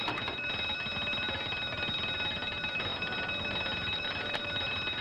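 Electric alarm bell ringing continuously and loudly, the fire station's call-out alarm sounding.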